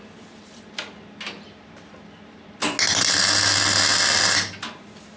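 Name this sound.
welder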